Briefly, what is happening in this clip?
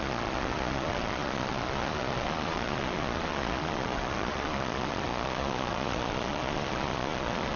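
Loud, steady rush of falling water from a waterfall, an even noise with no breaks or changes.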